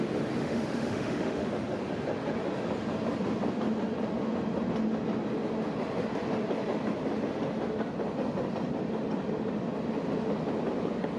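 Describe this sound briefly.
Freight train cars rolling past on the track: a steady rumble and rattle of steel wheels on rail.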